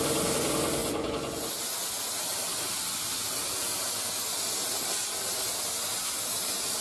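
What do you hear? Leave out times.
Gravity-feed air spray gun hissing steadily as it sprays primer surfacer onto a truck bed panel, with a few brief breaks.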